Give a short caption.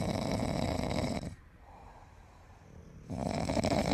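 A sleeping dog snoring.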